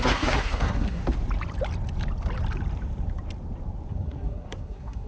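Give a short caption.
Wind rumbling steadily on the microphone.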